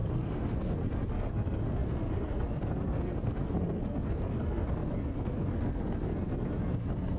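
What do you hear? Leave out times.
Wind rushing over the microphone while riding an Aprilia Tuareg 660 motorcycle, loud and steady throughout. Underneath it.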